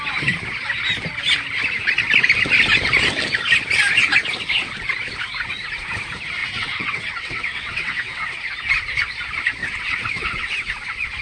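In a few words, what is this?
chicken flock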